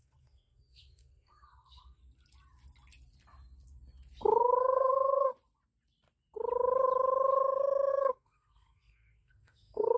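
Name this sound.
human voice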